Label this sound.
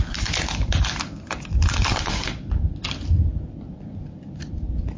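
card pack wrapper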